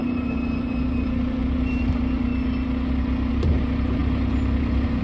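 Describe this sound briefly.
Rear-loading recycling truck's engine running steadily at idle, with a constant low hum.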